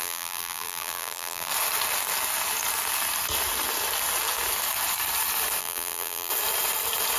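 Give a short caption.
Ninja Speedi air fryer's fan running with a steady hum.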